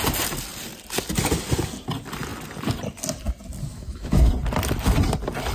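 Unpacking noise: cardboard and plastic wrapping rustling and scraping as the dehumidifier is handled in its box, with scattered clicks and a few heavier thumps about four to five seconds in.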